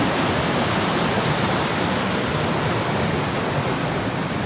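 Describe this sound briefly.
Rushing water of a rocky stream running over rapids: a steady rush that fades gradually through the stretch.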